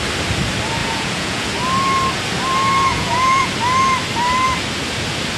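An animal calling: a run of short, clear calls, each rising and then falling in pitch, about two a second and loudest in the middle of the run, over a steady outdoor hiss.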